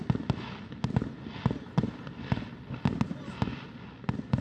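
Aerial fireworks shells bursting in a rapid, irregular string of bangs and crackles, several a second, with the loudest bang near the end.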